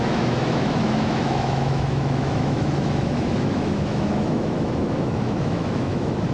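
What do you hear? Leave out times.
Ski tow boat's inboard engine running steadily at towing speed, with wind noise on the microphone and rushing water.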